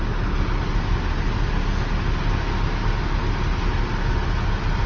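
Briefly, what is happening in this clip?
Heavy diesel engines of the lifting equipment running steadily: a low, even drone that holds level throughout.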